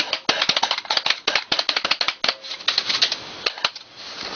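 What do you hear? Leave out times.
Sheet-metal rolling machine forming the edge of a steel bicycle mudguard.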